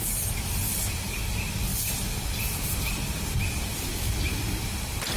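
Outdoor ambience: a steady low wind rumble on the microphone, with a small bird chirping faintly about twice a second through the first half, and a brief rustle near the end.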